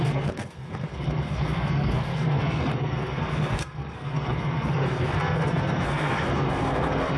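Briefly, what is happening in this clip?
Wind buffeting the microphone of a bicycle-mounted camera at road-riding speed, a loud steady rush with a rumbling low end that rises and dips, mixed with tyre and road noise.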